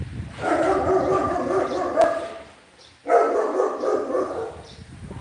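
A dog whining in long, drawn-out cries: two of about two seconds each, with a third starting near the end, over a low rumble.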